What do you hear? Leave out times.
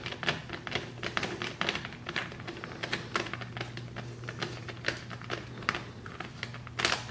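Irregular clicks, taps and light rattles of a Barkbusters VPS handguard being handled and fitted against a motorcycle handlebar.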